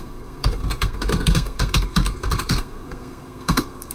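Typing on a computer keyboard: a quick, uneven run of key clicks that stops about three seconds in, with one more keystroke near the end.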